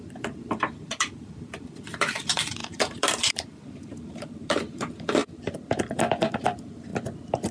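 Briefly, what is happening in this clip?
Slime being squeezed and scraped by hand out of a glass bowl and plastic tubs into a large plastic bowl: irregular sticky squelches and clicks, with knocks of the containers, coming in clusters.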